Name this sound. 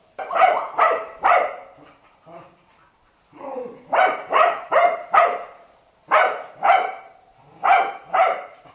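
dog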